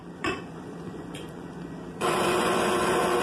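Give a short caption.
Two sharp clinks against the mixing bowl.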